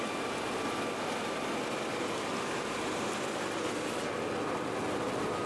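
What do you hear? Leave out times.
5XZD-15AC grain cleaner and grader running steadily, grain rushing across its sieve decks in a continuous mechanical din with a faint steady whine.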